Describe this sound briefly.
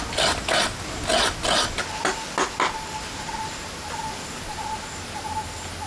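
A coconut half scraped against the serrated metal blade of a hiramanaya, the Sri Lankan wooden coconut-grating stool.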